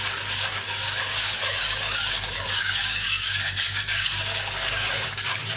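Quick hand whisking of a thin, foamy milk, sugar and yeast mixture in a wooden bowl: steady swishing and sloshing of the liquid, over a steady low hum.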